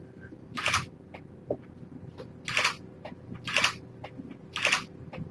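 DSLR camera shutter firing five times, roughly a second apart, each a short click.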